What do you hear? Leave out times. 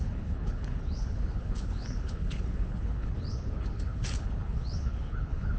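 Birds calling in the trees.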